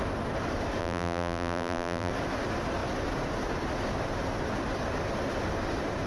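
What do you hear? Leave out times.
Sapporo Namboku Line rubber-tyred subway car heard from inside while running between stations: a loud, steady rumble and rush of running noise.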